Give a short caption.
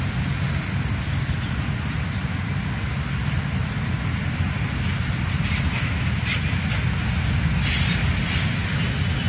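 Diesel-electric locomotive approaching from a distance with a steady low engine rumble, heard amid outdoor noise.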